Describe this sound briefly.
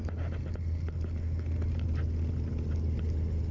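A steady low rumble.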